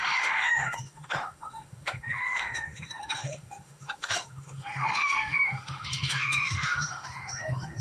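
Chickens clucking and a rooster crowing, with a few sharp clicks and a low steady hum underneath.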